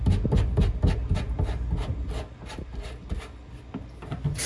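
Metal faucet lever handle being fitted and worked by hand: a run of small clicks and rubbing that fades, then just before the end the tap is opened and water suddenly starts running into the sink.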